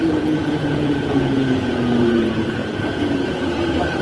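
Toyo Rapid Railway 2000 series train braking to a stop at the platform: a steady running rumble with a motor whine that falls in pitch as the train slows.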